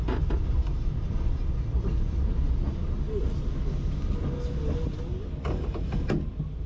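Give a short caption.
SW6-class tram running along the track, heard from inside the cab.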